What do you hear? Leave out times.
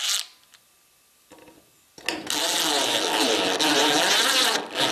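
Knocking and clicking of hand work on gutter sections and fittings.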